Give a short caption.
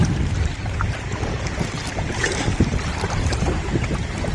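Water lapping and splashing around a kayak under way, with small scattered ticks of water and a low wind rumble on the microphone.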